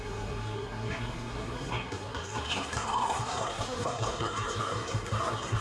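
Red wine poured from a bottle into a stemmed wine glass, starting about one and a half seconds in: the bottle glugs in quickening rhythm while the wine splashes into the glass.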